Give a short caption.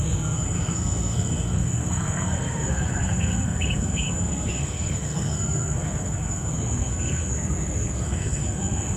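Evening outdoor ambience: a steady, high-pitched insect drone of crickets, with scattered short bird chirps throughout.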